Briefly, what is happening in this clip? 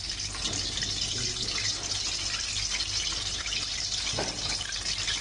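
Balls of pempek adaan (fish and sago dough) frying in hot oil in a wok, a steady sizzle.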